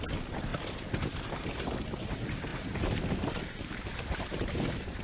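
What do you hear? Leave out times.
Wind buffeting the camera's microphone during a fast mountain bike descent on dirt singletrack, over the rumble of knobby tyres on the dirt and the rattles and knocks of the bike over bumps.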